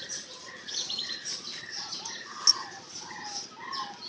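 Several small birds chirping and trilling in short repeated calls, with one sharp click a little over halfway through.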